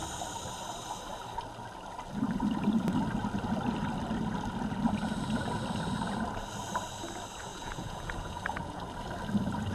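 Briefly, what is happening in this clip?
Scuba regulator breathing heard underwater.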